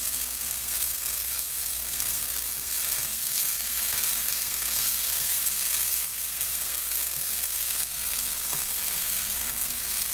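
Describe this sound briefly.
Strips coated in red chili seasoning sizzling steadily in hot oil in a nonstick frying pan, with a few light clicks as wooden chopsticks turn them.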